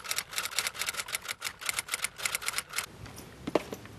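Typewriter keys clacking in a fast, even run of about eight strikes a second, stopping about three seconds in. A single sharp click follows shortly before the end.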